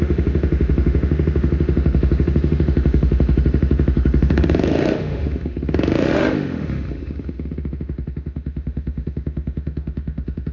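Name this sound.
motorcycle engine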